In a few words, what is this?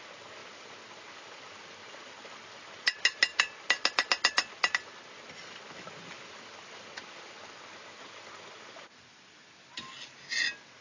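metal clinking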